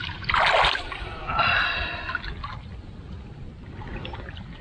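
Fish thrashing in a cast net in shallow creek water: one loud splash about a second in, then lighter sloshing and dribbling water as the net is handled. A short breathy gasp follows the splash.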